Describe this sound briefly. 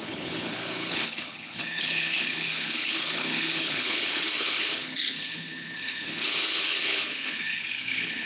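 Power drill turning a 1.5-inch hole saw down through the wooden bottom of an upper cabinet.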